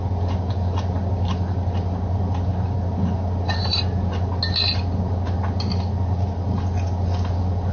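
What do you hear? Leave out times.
Metal cutlery clinking and scraping against a ceramic bowl, with soft chewing, over a steady low hum.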